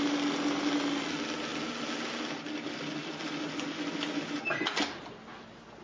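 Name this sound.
sewing machine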